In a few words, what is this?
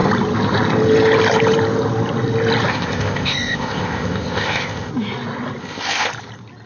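water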